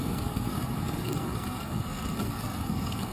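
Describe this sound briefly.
Steady low rumble of a bicycle ride picked up by a handlebar-mounted GoPro Hero 2: wind on the microphone mixed with tyre and road vibration on wet pavement.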